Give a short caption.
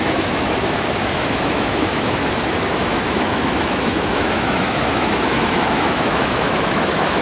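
Mountain stream rushing and splashing over boulders in small cascades, a steady, even rush of water.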